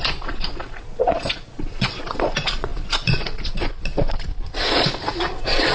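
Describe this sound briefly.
Close-miked eating sounds: a person slurping up wide noodles in chili oil and chewing with wet smacks.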